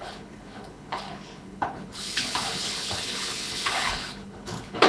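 Push-down spinning whisk stirring and knocking in a steel pot of pudding mix, with a kitchen tap running for about two seconds in the middle and a sharp clink near the end.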